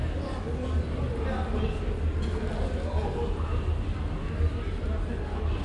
Alexanderplatz - Subway
U-Bahnhof Berlin Alexanderplatz. Aporee Workshop CTM.
Berlin, Germany